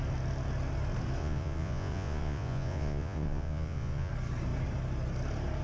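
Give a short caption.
Polaris RZR side-by-side buggy's engine running at a steady, unchanging pitch, heard close up.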